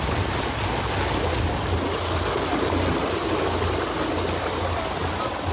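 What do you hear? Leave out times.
Tour boat under way.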